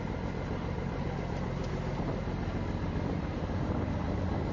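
Fishing boat's engine running steadily, a constant low drone.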